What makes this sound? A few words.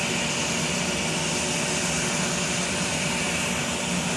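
air chiller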